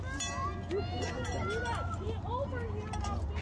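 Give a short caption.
Spectators cheering.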